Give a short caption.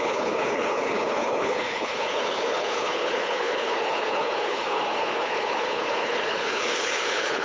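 Acetylene torch with a number 4 tip burning with a steady rushing hiss as it heats scrap sterling silver and casting grain in a crucible to melt them.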